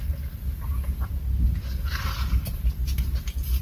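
Soft mouth sounds of sipping a bubble drink through a straw and chewing its popping boba, with a few faint clicks and a low steady rumble inside the car.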